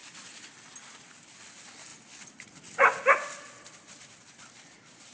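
A dog gives two quick barks, a little over two and a half seconds in.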